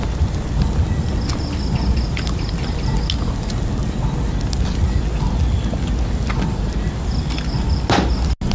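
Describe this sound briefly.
Open wood campfire crackling with scattered sharp pops over a low rumble, while night insects chirp in quick pulsed trains that stop and start, over a steady high insect drone.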